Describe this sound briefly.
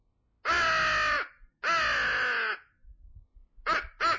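Hand-blown crow call sounding a series of loud, harsh imitation crow caws in groups of two or three, each caw falling slightly in pitch, with two quick runs of short, clipped caws.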